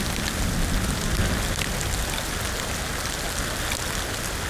Warmbad, South Africa - A Storm while camping
Nokeng Eco Lodge. Equipment set up to record the Dawn Chorus the following day. EM172's on a Jecklin disc to SD702